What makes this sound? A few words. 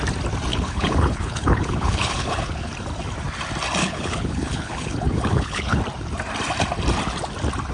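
water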